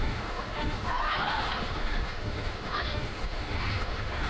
Ziegelwiese Park, Halle (Saale), Germania - WLD2020, World Listening Day 2020, in Halle, double path synchronized recording:A
Halle_World_Listening_Day_200718
WLD2020, World Listening Day 2020, in Halle, double path synchronized recording
In Halle Ziegelwiese Park, Saturday, July 18, 2020, starting at 7:48 p.m., ending at 8:27 p.m., recording duration 39’18”
Halle two synchronized recordings, starting and arriving same places with two different paths.
This is file and path A: